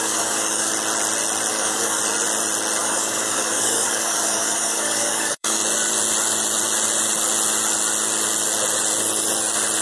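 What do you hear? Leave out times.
Wooden fishing boat's inboard engine running steadily under way, with water and wind rushing past.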